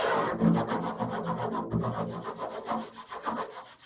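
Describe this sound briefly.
Fingers rubbing across the head of a large hand-held frame drum. A few broad sweeps come first.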